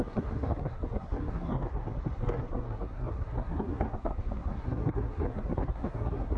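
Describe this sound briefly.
Wind buffeting the microphone from a moving car, with a low road rumble underneath.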